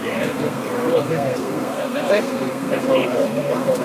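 A swarm of honey bees buzzing: a dense, steady hum of many bees at once, its pitch wavering around one note.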